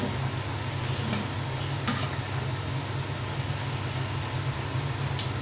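A metal slotted spatula stirring curry in a pan, with a few light scrapes and clinks against the pan, over a steady low hum.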